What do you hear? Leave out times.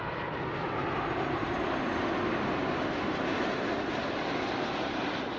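Jet engines of two Airbus A330 airliners on landing approach passing low overhead, one after the other.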